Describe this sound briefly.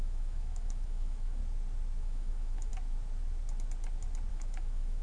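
Computer mouse clicking buttons on an on-screen calculator: light clicks here and there.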